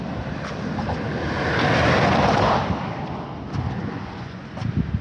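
Road traffic passing on the carriageway beside the walkway: a steady tyre-and-engine noise, with one vehicle swelling past, loudest about two seconds in, then fading.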